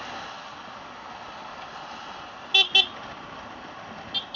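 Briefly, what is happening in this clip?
Yamaha Nmax 155 scooter's single-cylinder engine running with wind noise while riding in traffic.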